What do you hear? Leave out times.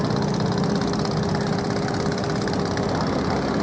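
Steady low engine rumble with a constant hiss, unchanging throughout.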